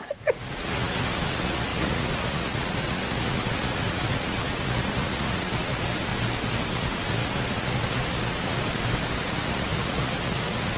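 Steady hiss with a low hum underneath, with no distinct events.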